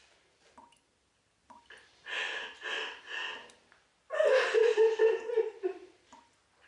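A person's breathy vocal sounds: three short breaths in quick succession, then a longer, louder wavering voiced sound.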